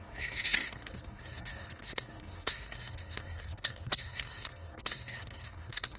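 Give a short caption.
Close-up handling of an airsoft pistol and its detached magazine: a string of sharp plastic-and-metal clicks and scrapes, with short bursts of hiss between them.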